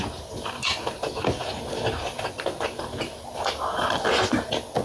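A person chewing and smacking a mouthful of food close to the microphone, with a few sharp clicks.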